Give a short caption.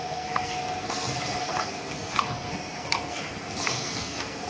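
Automatic capsule filling and sealing machine running.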